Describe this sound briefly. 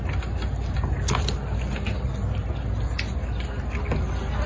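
Tabby cat eating wet food from a plate: scattered faint clicks of chewing and licking over a low steady rumble.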